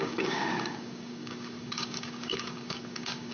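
Light, scattered plastic clicks and taps from a plastic Transformers toy car being handled. There are a few near the start, then a lull, then several more sharp clicks in the second half.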